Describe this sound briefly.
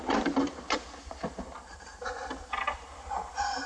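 Irregular knocks, taps and scrapes on wood in a small room.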